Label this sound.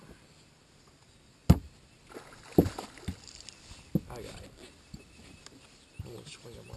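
fish splashing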